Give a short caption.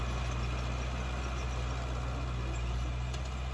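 Heavy diesel engine running steadily at an even, low speed, with a faint steady whine above it.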